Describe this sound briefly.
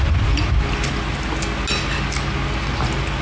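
Metal spoon and chopsticks clinking against a glass bowl of noodle soup as noodles are lifted out: a few light clinks.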